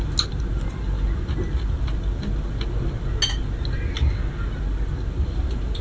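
Eating with chopsticks from a ceramic bowl: soft chewing, with a few sharp clicks of the chopsticks against the bowl, the loudest about three and a half seconds in.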